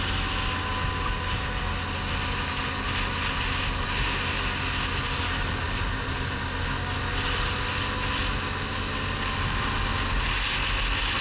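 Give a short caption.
ATV engine running steadily at cruising speed, heard from a camera mounted on the quad, with wind rushing over the microphone.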